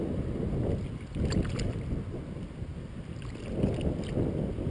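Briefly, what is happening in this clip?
Shallow river water splashing and sloshing in surges as a hooked fish thrashes at the angler's hand, with a few sharp splash ticks. Wind buffets the microphone.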